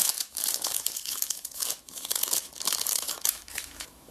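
Plastic wrapper of a Magnum ice cream bar crinkling and crackling as it is torn open and peeled off the bar, picked up close. A single thump near the end.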